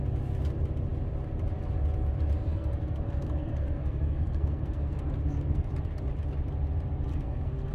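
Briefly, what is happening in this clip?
Inside a Scania Caetano Levante 2 coach under way: a steady low drone of the diesel engine and road noise.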